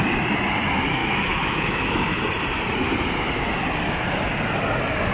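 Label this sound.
weir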